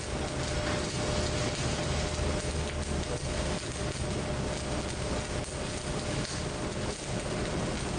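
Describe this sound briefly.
Electric arc welding crackling steadily, with a faint steady hum underneath.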